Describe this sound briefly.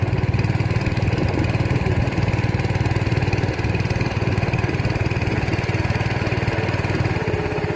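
A small boat's engine running steadily under way, a continuous mid-pitched drone with a fast even pulse.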